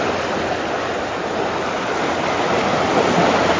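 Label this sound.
ocean waves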